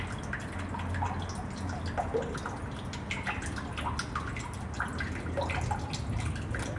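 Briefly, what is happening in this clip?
Water dripping inside a storm drain below a cast iron grate: many irregular small drops.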